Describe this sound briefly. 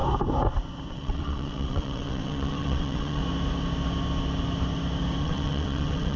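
Jet boat engine running hard, with the rush of water and wind over the open boat.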